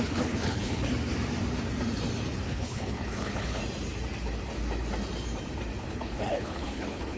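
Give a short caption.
BNSF double-stack container train's well cars rolling past at speed: a steady heavy rumble with wheel clatter, broken by a few brief sharp high-pitched squeals or rattles.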